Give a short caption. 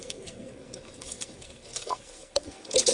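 Body-worn camera rustling and knocking against the officer's uniform and the patrol car's interior as he moves in the driver's seat and climbs out.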